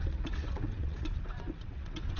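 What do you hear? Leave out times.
Antique stationary gas engines running, a steady mechanical clatter of many quick clicks over a low rumble. The first is a red International Harvester engine with its flywheel turning.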